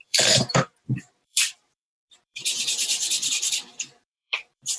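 A felt-tip marker scribbling on paper in quick back-and-forth strokes, once about two and a half seconds in for about a second and again near the end, as the feather shapes are coloured in. Before that, a few short clicks and taps as the marker is picked up and handled.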